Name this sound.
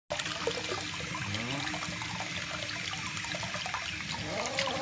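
running water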